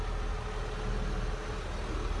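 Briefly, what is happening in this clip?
John Deere 4450 tractor's six-cylinder turbocharged diesel idling steadily.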